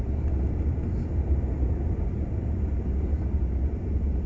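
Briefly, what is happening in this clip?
Vehicle driving on a gravel road: a steady deep rumble of engine and tyres on gravel, with a few faint scattered clicks.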